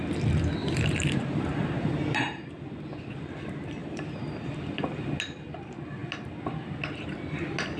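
Metal teaspoon clinking against a small glass bowl as cornflour is stirred up with water: a sharp tap about two seconds in, then a run of separate clinks in the second half.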